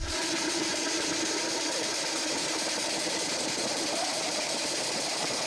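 Homemade steam motorcycle heard from onboard while riding: a steady, even hiss with several steady tones running through it, starting abruptly a moment in.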